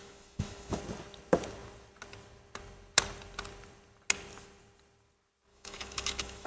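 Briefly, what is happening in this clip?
Stainless sanitary clamp fittings being handled and fastened, joining a hose end to a hand nozzle: light metallic clicks, taps and knocks in irregular clusters with short quiet gaps between them.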